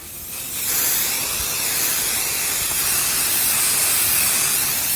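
Aerosol spray paint can spraying: one long, steady hiss that builds over the first second and then holds.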